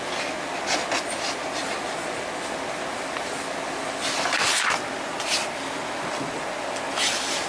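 Pages of a teacher's edition textbook being handled and turned. There is a short paper rustle about halfway through, with fainter rustles and light taps before and after it.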